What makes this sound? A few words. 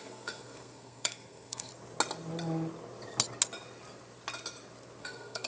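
cutlery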